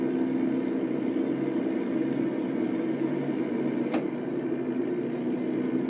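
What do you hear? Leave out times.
Driving simulator's car-engine sound, a steady hum, played back over a video call's audio.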